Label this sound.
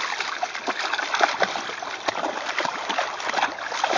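dog splashing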